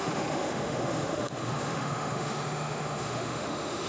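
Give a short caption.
Steady rushing outdoor background noise with a low rumble, like distant engines or traffic.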